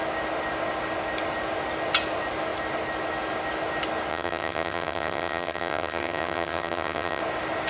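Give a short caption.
Diesel locomotive running with a steady hum, broken by a few sharp metallic clinks.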